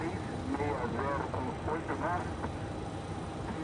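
Steady hum and hiss of a Boeing 737-800 flight deck on the ground, with faint voices talking in the background during the first half.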